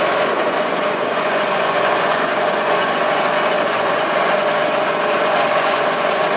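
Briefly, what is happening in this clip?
Small boat's engine running steadily while the boat travels through the water.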